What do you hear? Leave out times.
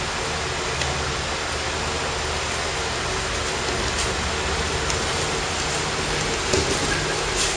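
Steady background noise with a low hum, with scuffs, rustles and knocks from bare feet and bodies on plastic sheeting as two men grapple.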